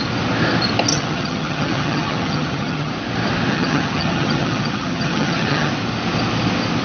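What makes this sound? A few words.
insects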